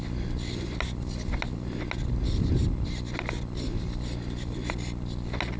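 About five sharp, short clicks at uneven intervals, spread over a few seconds, above a faint steady hum and hiss.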